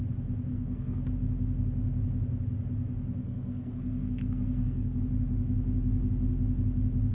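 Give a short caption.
Car engine idling, heard from inside the cabin: a steady low rumble that swells and eases slowly in loudness.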